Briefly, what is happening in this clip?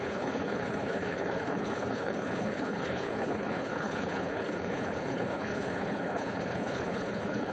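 Ship's engine-room machinery running: a loud, steady drone with several constant hum tones layered in it.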